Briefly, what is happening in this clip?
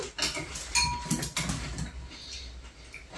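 Chopsticks and tableware clinking during a meal.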